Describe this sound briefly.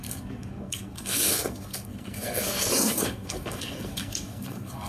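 Someone eating wide noodles from a bowl with chopsticks: a string of short slurps and chewing sounds, with chopsticks clicking against the bowl.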